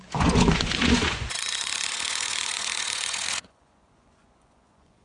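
A chainsaw-felled tree cracking at its cut and crashing down through branches, with a sharp crack near the start and the crash lasting about a second and a half. Then a steady hiss for about two seconds that cuts off suddenly, leaving near quiet.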